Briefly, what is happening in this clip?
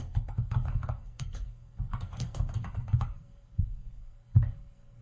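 Typing on a computer keyboard.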